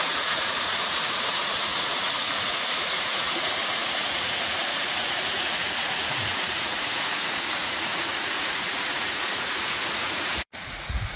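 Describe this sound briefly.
Water of the Serpentine River cascading over a rock ledge into a pool: a steady rushing splash.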